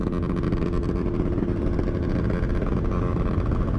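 Yamaha R15 V3's single-cylinder engine running steadily as the bike speeds up on the open road, mixed with wind rushing over the microphone.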